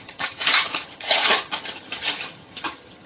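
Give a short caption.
Foil wrapper of a Panini Contenders Draft Picks trading-card pack crinkling and tearing as it is pulled open by hand.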